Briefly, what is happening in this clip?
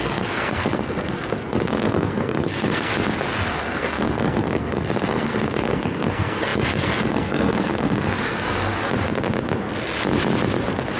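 Fireworks barrage: aerial shells bursting and crackling in quick succession, many bangs overlapping without a break.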